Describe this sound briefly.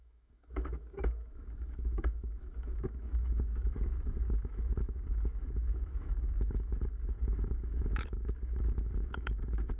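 Wind rumbling on a bike-mounted camera's microphone as a mountain bike rides down a dirt singletrack, with the frame and parts rattling and clicking over the bumps.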